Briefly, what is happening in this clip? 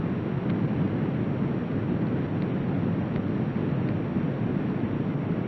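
Steady low rushing noise, an underwater ambience bed with no tune or voice.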